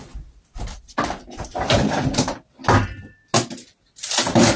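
Packaging rustling and knocking in short, irregular bursts as garbage is gathered up and dropped into a small trash can, with a sharp knock about three seconds in.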